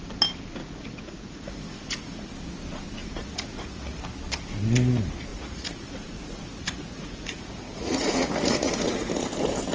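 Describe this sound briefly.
Chopsticks clicking lightly against dishes now and then.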